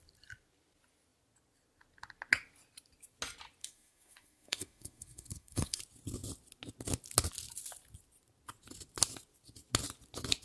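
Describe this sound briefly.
Close-miked handling sounds over a dish of slime: scattered plastic clicks and taps.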